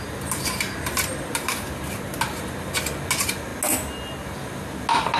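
A spoon scraping and tapping coconut paste out of a steel mixer-grinder jar into a steel bowl: scattered light metal clicks, with two louder clinks about three and a half and four and a half seconds in.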